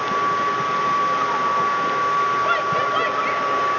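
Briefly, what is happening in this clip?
Steady whine and rush of an air-supported sports dome's inflation blower fans, with a constant high tone. Players' shouts and voices come and go over it.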